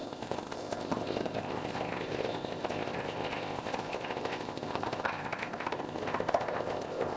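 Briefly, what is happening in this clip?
Small battery-powered vibrating robotic toy bugs buzzing steadily, with a constant ticking rattle as they skitter against a cardboard box and glass jars.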